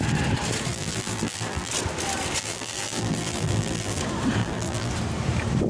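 Handling noise from a handheld phone being carried: rustling and soft, irregular thumps, with a voice starting just before the end.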